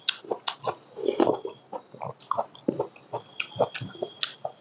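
Close-miked eating sounds: chewing with a full mouth, with wet smacks and clicks coming irregularly several times a second. A thin high whistle comes and goes.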